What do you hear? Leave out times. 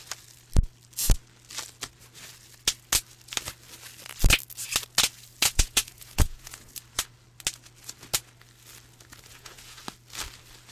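Bubble wrap being popped by hand right at a microphone: irregular sharp pops, a handful much louder than the rest, over constant crinkling of the plastic sheet.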